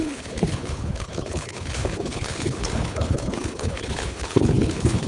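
Ground firework fountain hissing steadily and crackling as it sprays sparks.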